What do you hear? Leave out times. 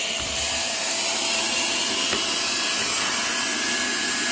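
Vacuum cleaner running steadily with its long crevice nozzle worked along the skirting board and into the carpet corners: a constant motor whine over the rush of suction.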